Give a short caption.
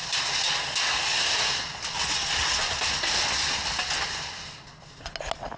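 Sharp clanks and rattles from a wire-panel cage trap.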